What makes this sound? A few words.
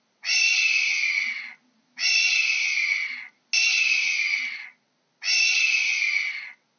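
hawk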